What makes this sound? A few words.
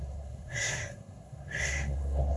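breathing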